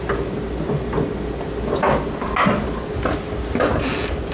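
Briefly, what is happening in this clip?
Irregular light clicks and knocks of cooking utensils against bowls and pots, over a faint steady hum.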